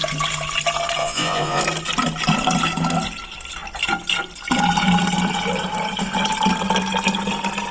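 Deionised water poured from a plastic jug into a BMW E30's coolant expansion tank, running in steadily with a pitch that rises as the tank fills. It breaks off about four seconds in, starts again and rises once more. The cooling system is being filled with deionised water to flush it.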